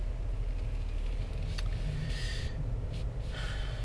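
Steady low rumble of road and tyre noise heard from inside the cabin of a 2021 Mercedes 220d 4Matic diesel car on the move. Two brief soft hisses come in the second half.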